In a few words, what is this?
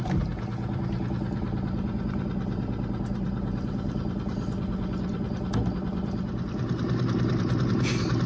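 outboard motor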